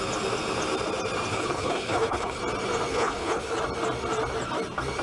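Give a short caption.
Cordless Makita drill driving a hole saw into the truck's radiator core support: the motor whines over the grinding of the cut.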